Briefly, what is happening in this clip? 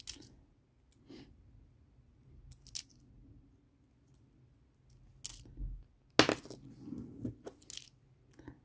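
Hong Kong ten-cent coins clinking together as they are handled and sorted one by one.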